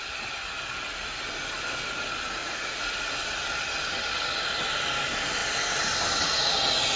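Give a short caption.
Steam locomotive approaching slowly on the next track.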